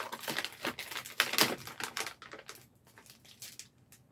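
Paper gift wrapping crinkling as it is handled and unwrapped by hand: dense rustling for the first two seconds or so, thinning to a few scattered crackles that stop shortly before the end.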